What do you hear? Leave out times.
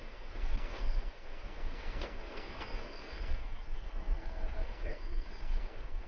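2022 Ford Ranger pickup crawling down a rough, rocky four-wheel-drive trail: a loud, steady rumble with continuous rattling and clatter from the truck jolting over rocks.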